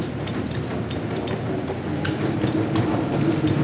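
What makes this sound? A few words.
treadmill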